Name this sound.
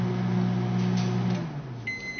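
microwave oven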